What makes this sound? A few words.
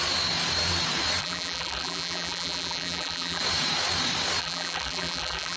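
power sander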